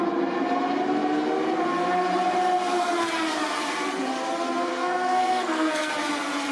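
Several Moto2 bikes' Triumph 765 cc three-cylinder engines revving and pulling away from a practice start. Their pitches overlap, rising and falling over the whole stretch.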